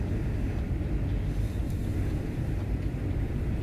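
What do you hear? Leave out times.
Steady low background rumble.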